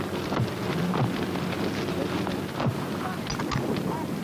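About five short knocks and clicks at uneven intervals over a steady low hum. The hum is typical of an old film soundtrack.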